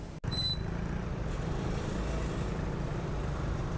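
Motor scooter riding in city traffic: a steady engine and road-noise rumble. There is a brief dropout a little under half a second in.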